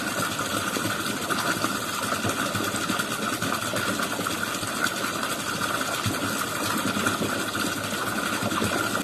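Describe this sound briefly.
Engine-driven water pump running steadily.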